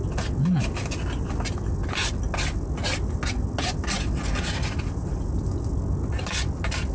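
Eating sounds: a plastic spoon scraping and tapping in a paper food box, with chewing and mouth clicks, and a short 'mm' hum about half a second in. A low steady rumble lies underneath.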